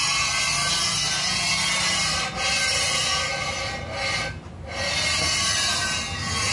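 Diamond-impregnated cast iron lapping plate rubbed back and forth over a granite surface plate: a steady gritty rasping that breaks off briefly a few times, longest about four and a half seconds in. It is a light rub that marks the granite's high spots.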